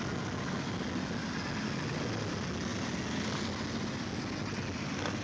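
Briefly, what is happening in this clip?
A column of motorcycles riding past one after another, many engines running together, with individual bikes revving up and easing off several times as they pass close by.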